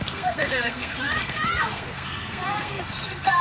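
Young children's high-pitched voices calling and chattering in short bursts, loudest near the end, with light taps of soccer balls being dribbled on grass.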